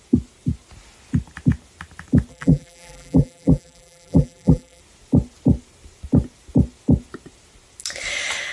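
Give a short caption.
Recording of a human heartbeat.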